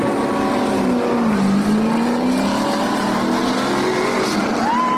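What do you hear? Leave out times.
NASCAR Cup stock cars' V8 engines running at racing speed past the grandstand: a loud, continuous drone of the pack.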